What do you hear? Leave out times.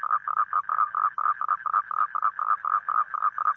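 Toad trilling.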